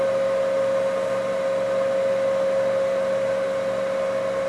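Steady single-pitch audio tone with faint hiss and hum from an Elecraft KX3 transceiver's receiver output: the unwanted-sideband signal being nulled during receive sideband-null alignment of the new roofing filter.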